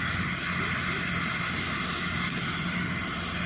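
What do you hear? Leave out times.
John Deere 8600i self-propelled forage harvester running steadily: a deep engine hum under a constant high machine whine.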